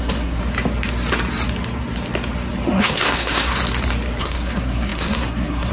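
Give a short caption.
Clear plastic wrapping crinkling, with small clicks and taps, as the plastic-bagged gooseneck arms of an LED grow light are handled and worked onto its clip mount.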